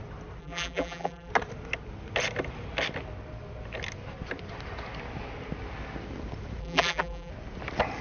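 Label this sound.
ratchet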